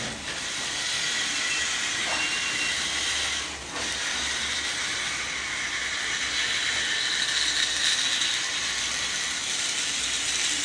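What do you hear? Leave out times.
Small DC gear motors of a home-built Arduino robot car whirring as it drives and turns on a tile floor.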